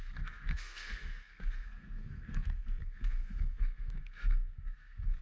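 Running footsteps of a player carrying a body-worn camera: rapid, irregular thuds on wooden stairs and then a concrete floor, with gear and clothing rubbing against the microphone and a couple of sharp ticks.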